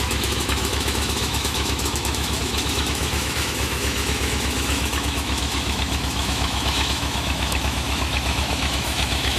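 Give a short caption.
Engines of an asphalt paver and dump truck running steadily.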